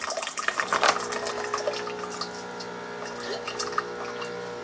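Nespresso Vertuo Plus coffee machine running its cleaning cycle: a steady pump hum with water running through starts about half a second in. A few light clicks of aluminium capsules being handled come near the start.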